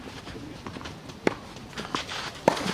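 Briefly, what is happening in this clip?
Tennis balls struck by rackets in a rally on a clay court: a string of sharp pops.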